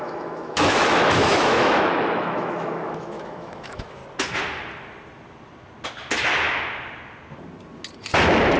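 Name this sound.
pistol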